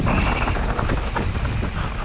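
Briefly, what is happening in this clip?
Mountain bike descending a rocky dirt trail fast: tyres crunching and skittering over loose stones, with the bike's chain and frame rattling and clattering over the bumps.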